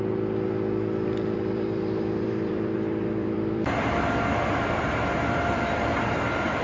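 Steady hum of industrial plant machinery, holding several even tones. About three and a half seconds in it switches abruptly to a rougher, noisier steady machinery din.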